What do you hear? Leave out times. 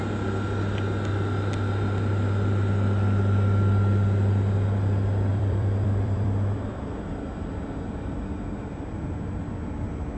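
SNCF BB 7600-series electric locomotive moving off with a train of VB2N double-deck coaches.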